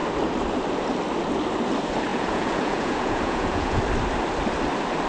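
Shallow mountain creek running over a rocky riffle close by: a steady rush of flowing water.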